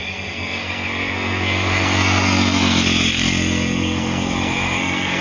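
A motorcycle driving past on the road: its engine grows louder as it approaches, is loudest about halfway through, then fades as it moves away.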